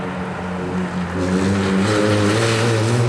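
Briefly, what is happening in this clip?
Rally car engine revved hard through the gears, its pitch climbing and dropping again and again at each shift and lift, with tyre noise on loose, muddy ground.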